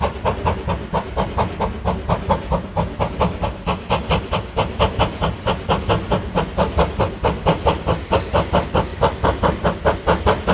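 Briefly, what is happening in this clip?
USATC S160 2-8-0 steam locomotive working.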